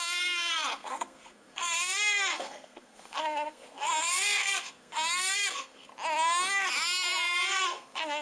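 Two newborn babies crying in turns, in a series of loud wails up to about a second each with short gaps between, the cries overlapping near the end.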